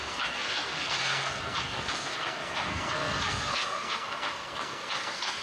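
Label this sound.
steam locomotive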